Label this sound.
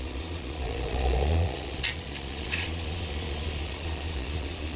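diesel railcar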